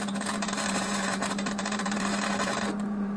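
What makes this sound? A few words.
welder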